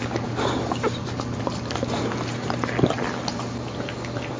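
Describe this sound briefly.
Newborn boxer puppy crying.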